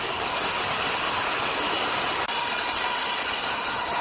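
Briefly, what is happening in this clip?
Large horizontal band sawmill running with its blade cutting lengthwise through a big hardwood log: a steady machine noise with a hiss, its character shifting abruptly a few times.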